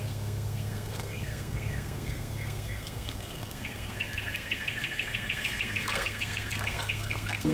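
Songbirds singing: a run of short falling whistled notes, then a fast even trill of about eight notes a second from about halfway through. Under them runs a steady low hum, and a louder noise starts just before the end.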